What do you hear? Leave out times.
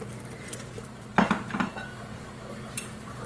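Seitan dough being kneaded by hand on a wooden cutting board, with a small metal cup handled on the board.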